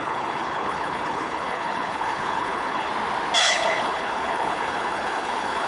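EP2K electric locomotive and its passenger train approaching with a steady running rumble. About three and a half seconds in, the locomotive gives one short, high-pitched horn toot as a friendly greeting signal.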